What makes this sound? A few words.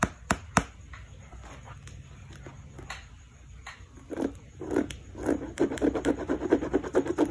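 shoe handling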